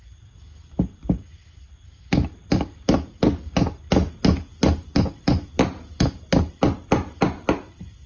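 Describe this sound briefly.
Hammer blows on the metal of a wheel hub's stud work: a few single taps.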